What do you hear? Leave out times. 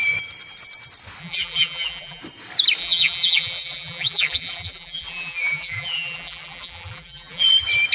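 Male hill blue flycatcher (Cyornis banyumas) singing: a run of varied high whistled phrases and fast trills, coming in bursts with short pauses between them.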